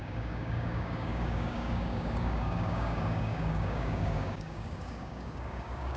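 A low, motor-like rumble that builds over a few seconds, then drops off suddenly about four and a half seconds in to a quieter hum. A few faint clicks come near the end.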